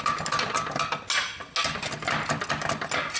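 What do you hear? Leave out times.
Repeated metallic clanks and knocks from a 1982 Mercury 50 hp outboard's gear case being worked against its stuck joint. The gear case shifts a little but won't come free.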